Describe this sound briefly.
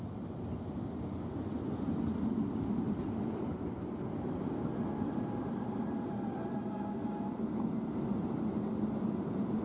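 EP08 electric locomotive hauling a passenger train into a station, growing steadily louder as it approaches.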